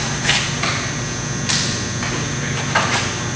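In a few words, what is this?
hand tools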